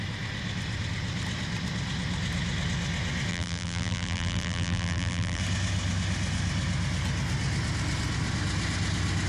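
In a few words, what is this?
diesel locomotive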